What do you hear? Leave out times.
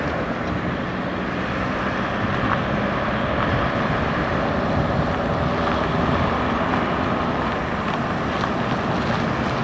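Road traffic: cars passing at close range, engines running and tyres on rough asphalt.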